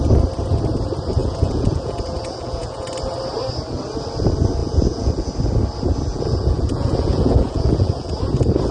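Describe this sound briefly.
Truck-mounted borewell drilling rig running with a steady low rumble, broken by irregular gusts of wind buffeting the microphone.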